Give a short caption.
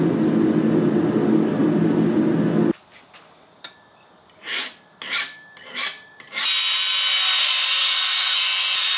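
A steady, low rushing noise, as from a small forge's burner, while a knife blade is heated for heat treatment.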